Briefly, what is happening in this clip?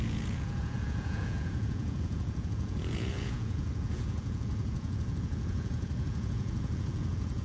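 Kawasaki KFX 700 quad's V-twin engine idling steadily close by.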